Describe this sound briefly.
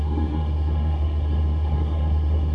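Steady cabin noise of a Boeing 737-700 in flight shortly after takeoff, heard from a window seat over the wing: its CFM56-7B turbofan engines running with a deep drone, a rushing hiss and several steady whining tones.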